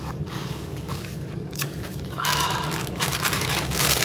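Crinkling and rustling from craft packaging being handled: a card of lace trim and the plastic wrapping around it. There are a few rough bursts, louder in the second half.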